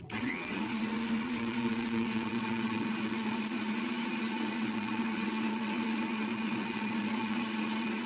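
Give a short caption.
Kitchen mixer grinder (mixie) motor running at low speed, blending egg and oil into mayonnaise with the jar lid held down by hand.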